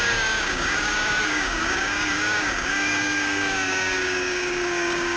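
Motorcycle engine heard onboard under heavy wind rush. The engine note drops and wavers for a couple of seconds, then holds steady at a lower pitch.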